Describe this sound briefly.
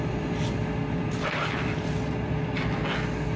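Anycubic Photon resin 3D printer's Z-axis stepper motor running steadily as it raises the build plate out of the resin vat, a constant motor hum with a steady tone.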